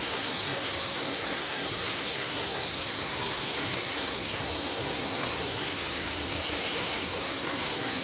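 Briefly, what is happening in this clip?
Machine plastering with a gypsum plaster spraying machine: a steady, loud hiss of compressed air and plaster jetting from the spray nozzle, with a low hum from the machine under it.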